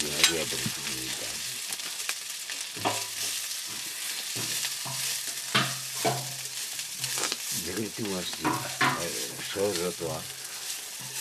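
Food frying in a black iron wok over a wood fire, stirred with a wooden spatula: a steady sizzle broken by irregular scraping strokes of the spatula against the pan.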